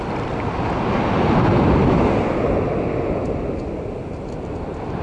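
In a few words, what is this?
surf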